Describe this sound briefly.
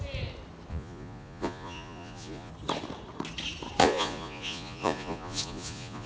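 Tennis rally on a hard court: tennis balls are struck by rackets and bounce on the court, making sharp, irregular pops.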